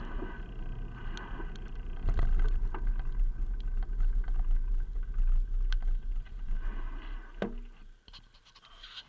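Riding noise picked up by a bicycle-mounted action camera inside its waterproof case: a steady low rumble with clicks and rattles over bumps. A sharp knock comes about seven and a half seconds in, and the sound goes quiet as the bike comes to a stop.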